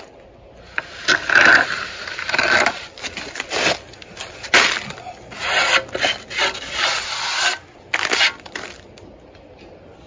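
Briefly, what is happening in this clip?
A plasterer's darby scraping over fresh cement plaster (stucco) in several long strokes with pauses between them, a rasping scrape with a few knocks, flattening the coat.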